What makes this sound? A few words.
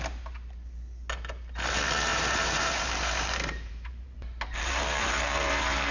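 cordless ratchet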